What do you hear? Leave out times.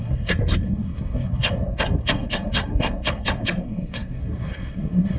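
A hammer taps a steel punch against the broken-off bolt in a dozer's track-frame roller mount.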